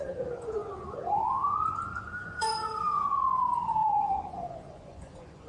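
Emergency vehicle siren wailing: a slow fall in pitch, a quick rise about a second in, another slow fall, and the start of another rise at the end, growing fainter in the last couple of seconds. A short click sounds a little over two and a half seconds in.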